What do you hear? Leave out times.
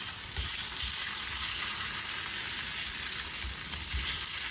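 A block of frozen ground beef sizzling in a stainless steel skillet as it is flipped with tongs, with a few low knocks from the handling.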